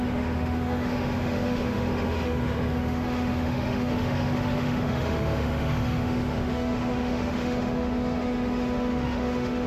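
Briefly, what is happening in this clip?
Rear-mounted diesel engine of an Alexander ALX400 double-decker bus, heard from the back seats of the lower deck, running with a steady drone.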